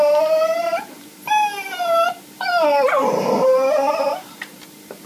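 Small dog whining in three drawn-out cries, each about a second long. The pitch wavers, and the last cry is the longest, turning rough in the middle.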